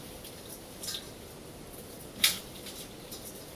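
Hands mixing moss and sphagnum potting substrate in a stainless steel bowl: faint rustles, one about half a second in and a louder one about two seconds in.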